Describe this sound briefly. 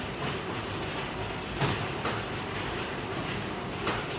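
Steady hiss of heavy rain, with a few light knocks scattered through it.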